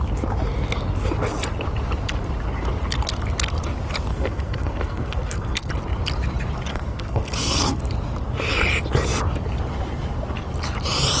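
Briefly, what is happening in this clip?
People eating: chewing and biting with many small clicks of utensils against dishes, and a few louder short rushes of sound, likely slurps of noodles, over a steady low rumble.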